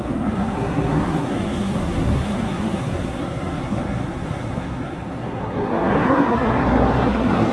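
Road traffic noise: a steady rush of passing vehicles, growing louder about five and a half seconds in.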